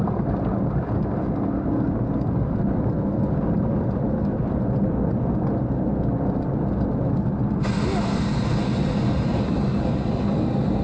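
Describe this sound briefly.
Supermarine Spitfire's V12 piston engine running at low power while the aircraft taxis, heard from the cockpit as a steady drone.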